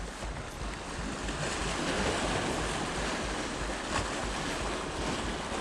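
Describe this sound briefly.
Sea waves washing against the shore, with wind buffeting the microphone in a low rumble.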